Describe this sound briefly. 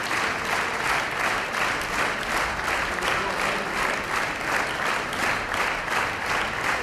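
Concert audience applauding a live performance.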